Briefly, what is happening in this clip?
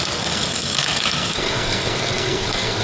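Electric arc welding on steel plate.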